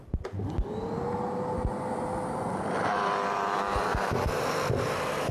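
Hilti DGH 130 concrete grinder's electric motor starting and spinning up to a steady whine, with a few knocks. About two and a half seconds in, its diamond cup wheel meets the concrete wall and the sound turns louder and rougher: dry grinding with no vacuum dust extraction attached.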